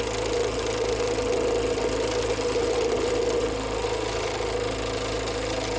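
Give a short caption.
Wood lathe running with a steady hum while the motorised cutting head of a Sorby RS-3000 ornamental turning device is advanced into the spinning dry wood, cutting a decorative pattern.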